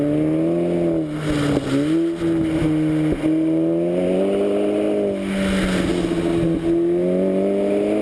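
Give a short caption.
Exhaust of a VW Golf 5 GTI Edition 30's turbocharged 2.0-litre four-cylinder, running through a Friedrich Motorsport aftermarket exhaust with a 200-cell Zeller sports catalytic converter, heard right at the tailpipe while driving. The engine note rises and falls repeatedly with the throttle.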